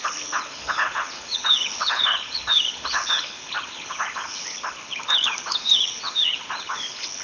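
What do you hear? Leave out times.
Wild birds calling: bursts of short, high, downward-sliding chirps repeating throughout, mixed with rapid buzzy trills.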